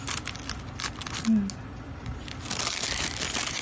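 Plastic and foil toy wrapping crinkling in a child's hands as a packet is unwrapped: scattered crackles at first, then a dense, louder run of crinkling and tearing in the last second or so.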